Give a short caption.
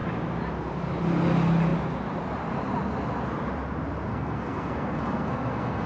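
City street traffic: car and bus engines running and passing close by.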